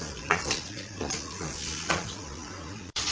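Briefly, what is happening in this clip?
Wooden spoon stirring chicken stew in a thick sauce in a frying pan, with scattered knocks and scrapes of the spoon against the pan over a steady low hum.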